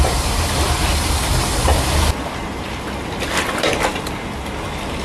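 Tap water spraying into a large iron wok as it is scrubbed with a bamboo brush: a steady hiss with a low rumble that cuts off about two seconds in. Then a quieter background with a single sharp knock about three and a half seconds in.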